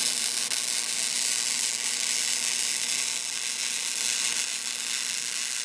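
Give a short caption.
Wire-feed (MIG) welder arc burning in one long continuous bead on steel tubing: a steady, even sizzle over a faint steady hum.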